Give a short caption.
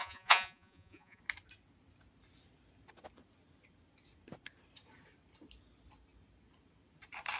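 Plastic cat treat puzzle clicking and rattling as a cat paws at its ladybug pieces and leaf covers. The sound comes in bursts of rapid clicks with pauses between.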